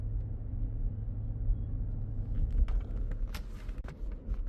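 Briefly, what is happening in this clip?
Steady low rumble of a car driving, heard from inside the cabin.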